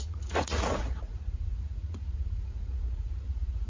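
Brief rustling from handling an Adidas Adizero Prime SP track spike in the first second, then a single faint click about two seconds in, over a low steady hum.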